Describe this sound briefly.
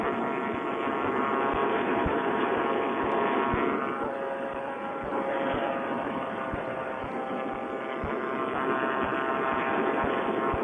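Vittorazi Moster single-cylinder two-stroke paramotor engine running steadily in cruising flight, heard through a Bluetooth headset microphone that cuts off the highs, with short low thumps of wind buffeting on the mic.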